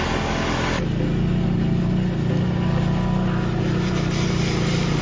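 Off-road ATV engine running steadily. For about the first second it is mixed with a rush of tyre, gravel and wind noise, which cuts off suddenly and leaves a clearer, even engine drone.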